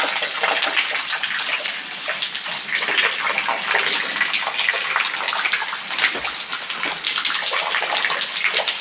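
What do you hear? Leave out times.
Water dripping and splashing off a sandstone rock-shelter overhang.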